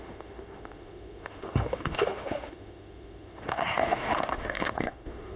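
Water splashing and sloshing against the side of a boat as a released northern pike kicks free. There is a short burst about two seconds in, then a quick run of sharp splashes and knocks near the end.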